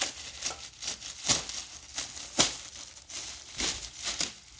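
Plastic wrapping on a carpet roll crinkling and crackling as it is handled and cut away by hand, in a string of irregular sharp crackles.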